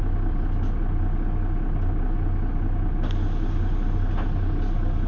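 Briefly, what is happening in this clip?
Mercedes-Benz Citaro city bus standing at a stop with its engine idling.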